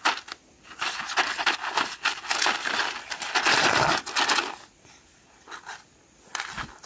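Irregular rustling and crinkling of something being handled, loudest about three and a half seconds in, then it nearly stops for a second or so.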